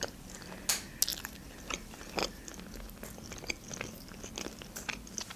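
A woman chewing a mouthful of burger close to the microphone: irregular short mouth clicks and smacks, a few a second.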